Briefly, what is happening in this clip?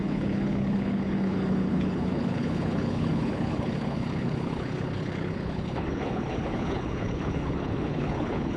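Preserved British Rail diesel locomotives hauling passenger coaches past, engines running steadily under load.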